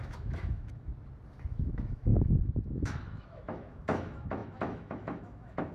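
Footsteps clanking on a metal-grated gangway, a quick run of sharp knocks in the second half, after a low rumble about halfway through.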